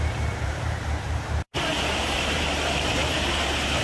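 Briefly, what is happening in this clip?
Outdoor city-park ambience: a steady low rumble, with faint distant voices.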